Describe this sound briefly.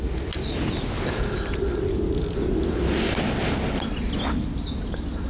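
Outdoor ambience by open water: birds chirping faintly over a steady low rumble, with three sharp clicks.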